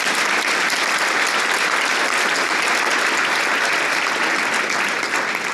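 Audience clapping at the end of a short talk, dense and steady at first, then thinning and fading out near the end.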